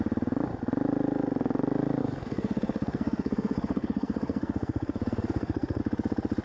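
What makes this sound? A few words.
dirt bike engine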